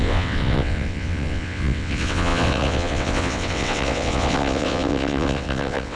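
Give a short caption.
YT Capra mountain bike riding downhill, with wind buffeting the microphone and tyres rolling on pavement.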